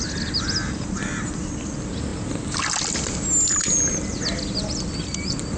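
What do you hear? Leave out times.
Hands working wet mud in a water-filled planting pit: scattered short sloshing and squelching splashes. Birds chirp faintly in the background, with a couple of short falling whistles.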